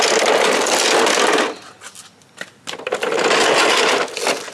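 Hard plastic wheels of a Bruder Mack Granite toy garbage truck rolling and rattling over rough concrete, pushed by hand in two bouts with a short lull between them.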